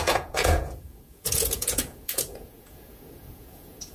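Hard plastic clattering as a plastic citrus juicer is handled and set down on a glass cooktop: a quick run of sharp taps in the first second, a brief scraping rustle, then two sharp clicks a little after two seconds in.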